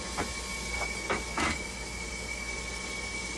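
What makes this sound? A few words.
dialysis machine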